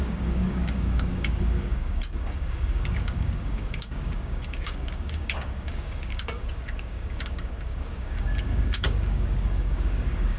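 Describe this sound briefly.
Irregular sharp metallic clicks and clinks of a combination wrench working the bolts on a truck transmission's output yoke, over a steady low hum.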